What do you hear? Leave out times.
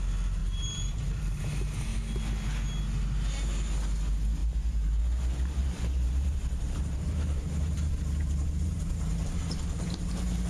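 A Jeep Wrangler's engine running steadily at low revs as it crawls over boulders.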